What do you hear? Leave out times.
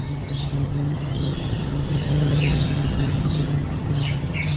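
Outdoor ambience: birds chirping in many short calls over a steady low rumble.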